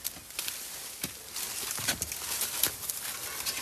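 Bamboo leaves and stems rustling and dry plant litter crackling as a clump is pulled and dug at, with scattered sharp snaps and knocks at irregular times.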